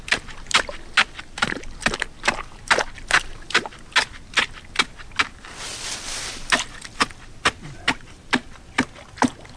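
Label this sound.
concrete tamping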